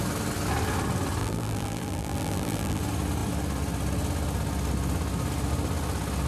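Motorboat engine running steadily while under way, with the rush of water churned up in its wake.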